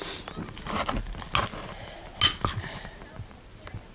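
A metal spoon stirring sticky slime in a metal bowl, with soft scrapes and scattered clinks against the side. The sharpest clink comes about two and a half seconds in.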